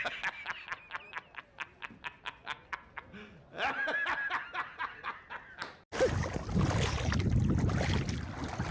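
A man's loud staccato laugh, the J. Jonah Jameson laughing meme: quick ha-ha-ha pulses, about five a second, slowing down, then a longer laugh. About two-thirds of the way through it cuts off abruptly to water splashing and wind on the microphone as a woman wades through a flooded rice paddy.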